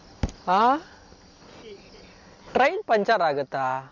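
A man's short voice sounds, a rising one about a second in and a quick run of them near the end, over a steady high-pitched drone of insects.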